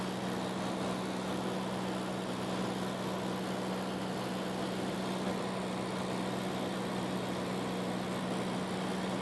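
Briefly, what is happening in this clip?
Cabin noise of a Cessna 210 Centurion in flight: its six-cylinder piston engine and propeller running steadily at constant power, a strong even hum under a wide rushing hiss of airflow.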